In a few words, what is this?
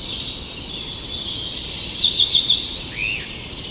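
bird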